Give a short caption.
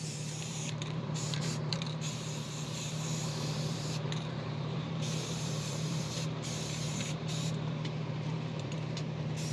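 Paint sprayer spraying paint: a steady hiss over a constant low buzzing hum.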